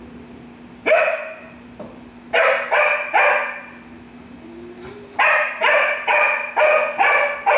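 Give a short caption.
A dog barking in quick runs.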